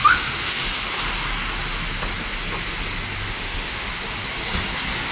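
Steady rain hissing down onto wet pavement, grass and puddles during a summer thunderstorm downpour. A bird chirps twice right at the start, the second call rising.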